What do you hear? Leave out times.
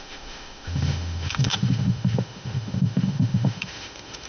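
Sheet steel and small marking tools handled on a workbench.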